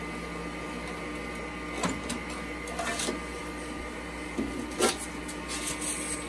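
Steady hum and whir of a running vintage IBM PC, its fan and spinning hard disk, with a few faint clicks scattered through.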